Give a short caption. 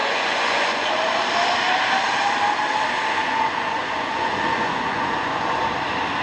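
Twin turbofan engines of a Boeing 777-200ER airliner running on the runway, a steady jet noise.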